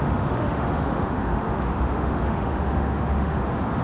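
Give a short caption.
Steady low rumble of city street traffic, with no train passing.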